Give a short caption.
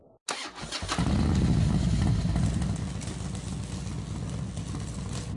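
Plastic mailing bag and bubble wrap rustling and crinkling in the hands as parcels are unwrapped, with scattered sharp crackles.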